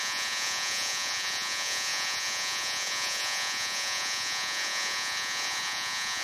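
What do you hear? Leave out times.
Milling machine spindle running with an end mill cutting flats into resin pen blanks: a steady high-pitched whine over the noise of the cut.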